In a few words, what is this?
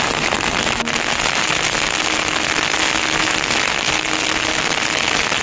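rain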